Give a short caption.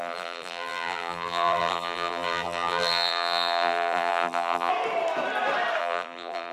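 Live basketball game sound: a ball dribbling on a hardwood court under players and spectators calling out.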